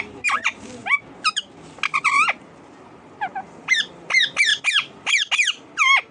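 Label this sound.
parakeet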